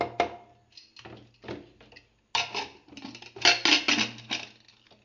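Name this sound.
pressure cooker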